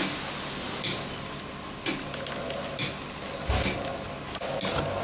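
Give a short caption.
A Meccano foliot-and-verge clock escapement ticking faintly.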